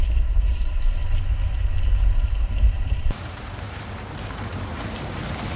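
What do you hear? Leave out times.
Mini Cooper S Countryman ALL4 driving over wet grass, heard close to the front wheel: engine and tyre noise under heavy wind rumble on the microphone.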